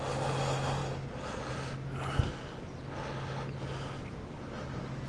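A person breathing in puffs close to the microphone, about one a second, over a steady low hum, with a single thump about two and a half seconds in.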